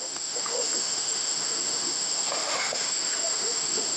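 Steady, high-pitched drone of insects (crickets or cicadas) in the forest, unbroken and faint.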